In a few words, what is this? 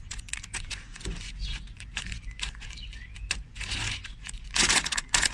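plastic bag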